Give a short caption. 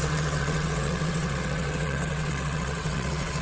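Diesel engine of a heavy road-building machine running steadily.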